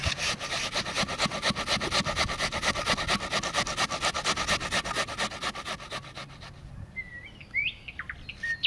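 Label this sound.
box grater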